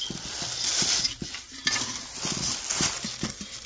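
Rustling and crinkling of rolled paper banknotes and a plastic sheet as a hand pulls the bills out through the opening of a piggy bank, with scattered light knocks.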